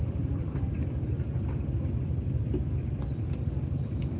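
Steady low rumble of motorcycle engines idling, with a few faint clicks.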